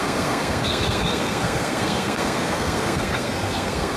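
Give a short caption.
Wind rushing on the microphone, with a few faint, short bird chirps.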